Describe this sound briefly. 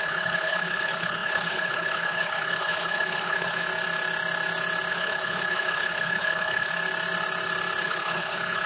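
Electric drive motor of a homemade armature lathe, spinning an armature with a steady whine.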